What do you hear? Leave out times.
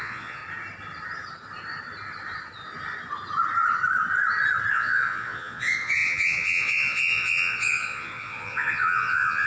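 Birds calling: repeated bursts of rapid, pulsing calls that rise and fall in pitch, five or so times, over a steady background of bird chatter.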